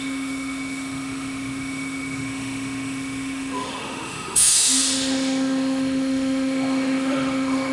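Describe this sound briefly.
Yawei 24-cavity PET preform injection moulding machine running: a steady machine hum.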